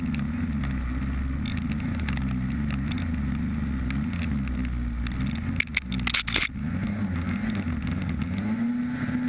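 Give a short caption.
Polaris snowmobile engine running under way, its pitch rising and falling with the throttle.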